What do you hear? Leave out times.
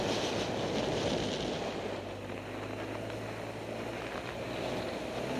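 Road vehicle's engine running on the move under a steady rush of wind over the microphone.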